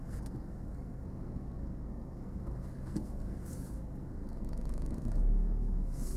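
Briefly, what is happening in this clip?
Car engine heard from inside the cabin. It idles with a steady low hum while the car is stopped.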